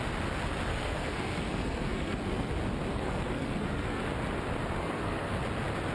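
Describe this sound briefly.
Loud, steady rush of wind over the camera's microphone on a hang glider in flight, an even noise with no let-up.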